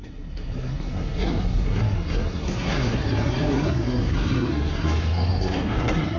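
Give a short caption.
Peterbilt 520 side-loader garbage truck with a McNeilus AutoReach arm running while the arm grabs, lifts and dumps a cart. The engine revs up and down to drive the hydraulics, with repeated clanks and bangs of the cart and arm.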